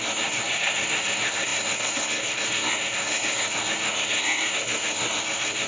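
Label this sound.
static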